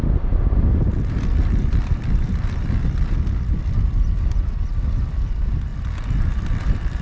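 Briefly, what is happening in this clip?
Wind rushing over the camera microphone on a moving recumbent e-trike, a steady low rumble with road noise underneath.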